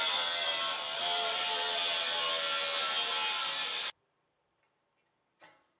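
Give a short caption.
Angle grinder cutting through a steel frame-guard bracket.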